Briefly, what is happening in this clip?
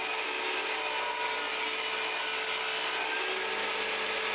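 Table saw running steadily as it rip-cuts a 4 cm wide strip from an oak board, motor whine and blade cutting through the wood together.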